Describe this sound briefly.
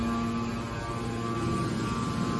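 Hydraulic scrap metal baler's power unit running: a steady machine hum with a few steady pitched tones over a low rumble.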